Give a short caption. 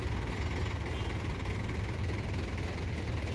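Large diesel engine idling steadily close by, a deep, even rumble that doesn't change.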